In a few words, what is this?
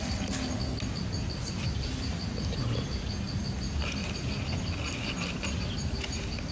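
plastic bottle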